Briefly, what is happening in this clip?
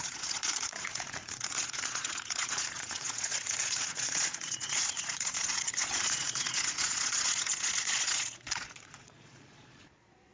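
Clear plastic packaging of a pack of jelly cups crinkling and crackling as it is handled.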